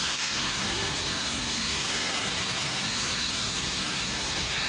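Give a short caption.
Steady hiss of background noise with scattered light clicks and knocks.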